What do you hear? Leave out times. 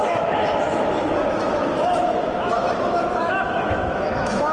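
Several voices shouting, echoing in a large, mostly empty sports hall, over scattered thuds and slaps of a Greco-Roman wrestling bout on the mat.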